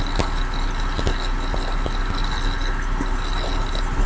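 Steady background hiss and low electrical hum from the recording setup, with a few faint clicks.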